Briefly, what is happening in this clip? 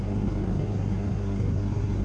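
Portable generator engine running steadily at a constant speed, giving an even low hum.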